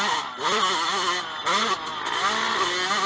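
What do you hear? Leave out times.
Motocross dirt bike engine heard from on board, revving up and falling back again and again as the rider accelerates and shifts, with bursts of rushing noise.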